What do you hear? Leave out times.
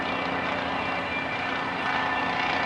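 Distant freight train rolling past, a steady drone with a constant low hum and faint high whines above it.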